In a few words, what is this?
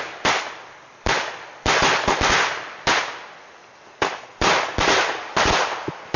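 firecracker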